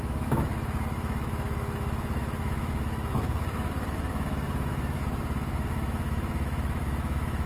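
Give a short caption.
Heavy diesel truck engine idling steadily.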